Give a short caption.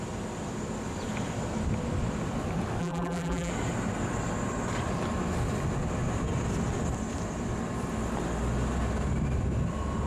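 Steady city traffic noise, with wind rumbling on the microphone.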